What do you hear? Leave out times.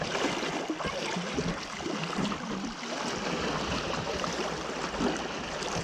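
Lake water splashing and sloshing close to the microphone as a swimmer moves through the water, with nearby swimmers' strokes splashing.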